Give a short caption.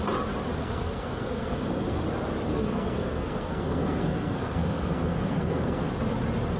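Honeybees buzzing steadily from a swarm caught in a trap box as it is opened.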